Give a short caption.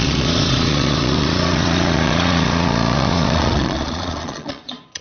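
Toro TimeMaster 30-inch mower engine running steadily at speed, with no surging after sitting for months.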